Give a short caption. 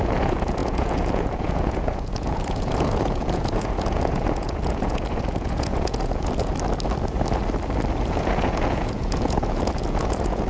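Wind rushing over the microphone of a camera on a motorcycle riding at road speed, mixed with the motorcycle's running noise: a steady low rumble.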